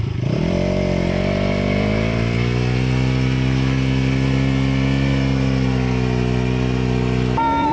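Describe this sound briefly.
Motorcycle engine revved hard and held high while the rear wheel spins in a burnout.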